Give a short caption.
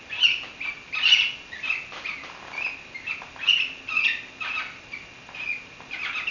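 Pair of cockatiels calling during mating.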